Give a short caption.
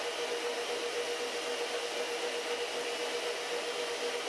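Electric stand mixer running at a steady speed, beating butter to a creamy, fluffy consistency.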